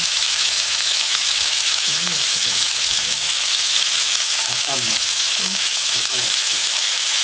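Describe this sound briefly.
Pork belly rolls wrapped around fatty aralia shoots sizzling in oil in a frying pan, a steady hiss. The rolls are browned and cooked through.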